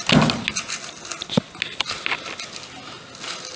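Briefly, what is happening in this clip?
Handling noises of hand work on a model glider wing.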